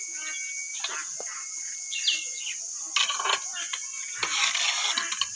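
A few short knocks and scrapes around the middle as stone mosaic tiles are pressed and worked into place on a wall. Birds chirp and voices murmur faintly in the background.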